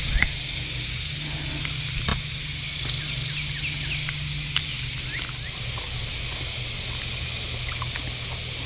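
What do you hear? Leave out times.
Steady flow of shallow river water.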